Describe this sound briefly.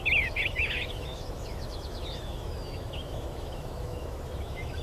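Wild songbirds calling and singing in short phrases over a steady low rumble.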